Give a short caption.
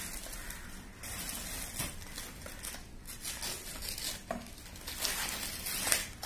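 Paper bag being crinkled and torn open by hand: irregular rustling and crackling.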